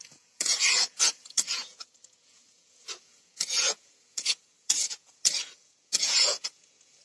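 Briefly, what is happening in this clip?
Metal spoon scraping and stirring fenugreek and potato bhurji in a metal kadai.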